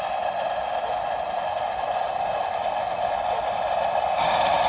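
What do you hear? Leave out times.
G-scale model steam locomotive's DCC sound decoder playing a standing steam locomotive's sounds through its small onboard speaker, a steady mix of tones.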